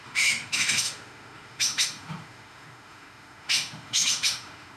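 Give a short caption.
Young brown-throated sunbird giving short, sharp chirps in quick runs throughout.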